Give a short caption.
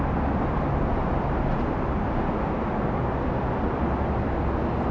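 Tokyo Waterfront Area Rapid Transit 70-000 series electric train arriving.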